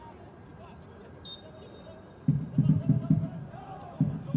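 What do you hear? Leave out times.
Football stadium crowd ambience: a low murmur of fans with faint scattered shouts.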